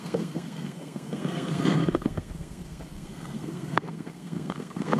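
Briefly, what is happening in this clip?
Wind buffeting the microphone on a kayak at sea.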